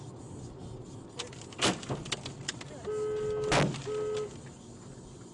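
Road noise inside a moving car, broken by a sharp crack about one and a half seconds in, then several lighter clicks, as chunks of snow and ice thrown off the lorry ahead strike the car. About three and a half seconds in, a louder bang, with the car's horn sounding in two short blasts either side of it.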